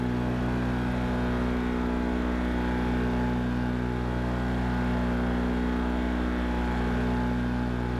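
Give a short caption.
Paramotor's two-stroke engine and propeller running steadily in flight.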